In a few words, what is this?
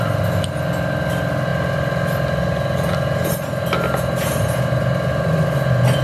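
brake pads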